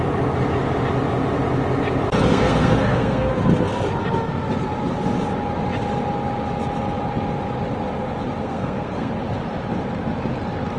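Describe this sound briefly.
A train runs steadily with a pitched whine.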